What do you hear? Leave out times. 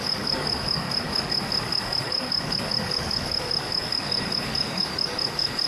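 Insect chirping.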